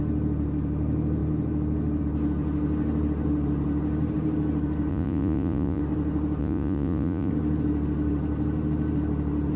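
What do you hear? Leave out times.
Yamaha WaveRunner personal watercraft engine running at steady cruising speed, a constant drone with a strong hum that neither rises nor falls.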